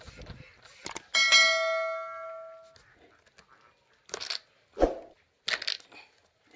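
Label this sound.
dog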